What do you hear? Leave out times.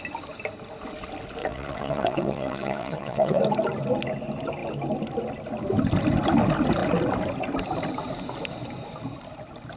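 Scuba regulator exhaust underwater.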